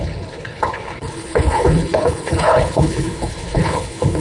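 Beaten eggs sizzling in hot oil in a pot, with a utensil scraping and stirring them against the pot in uneven strokes from about one and a half seconds in.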